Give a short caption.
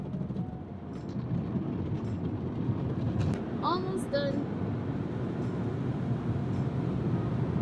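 Automatic car wash heard from inside the car.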